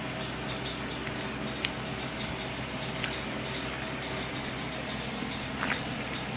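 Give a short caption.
Small handling noises of a cardboard phone box and a small serrated knife: a few sharp clicks and light rustles, about three in all, over a steady background hum and hiss.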